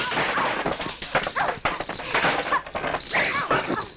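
Fight-scene soundtrack of short, high-pitched yells and grunts from women fighters, mixed with sharp punch and kick hit effects in quick succession.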